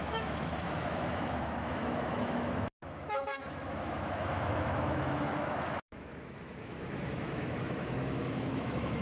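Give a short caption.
Articulated lorries passing close by, their diesel engines and tyres making a steady road noise.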